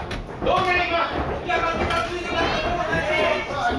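Several people's voices shouting and calling in a large hall, with a couple of short sharp knocks about half a second in.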